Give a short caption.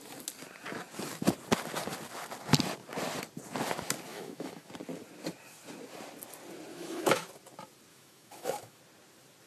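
Packaging of a boxed RC brushless motor and speed-controller set being opened and handled by hand: irregular rustling, scraping and knocks of the box and its insert, ending with a few sharp clicks.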